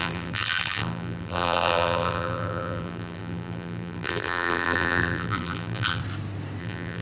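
Handling noise with brief rustles and knocks, then a breath out, then the puff of a blue inhaler with a sharp breath in, lasting about a second, just under four and a half seconds in.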